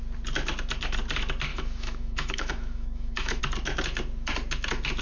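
Typing on a computer keyboard: quick runs of key clicks broken by short pauses.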